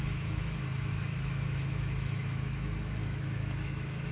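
Distant lawnmower engine running steadily, a continuous low drone.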